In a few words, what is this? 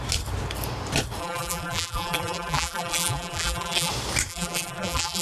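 clay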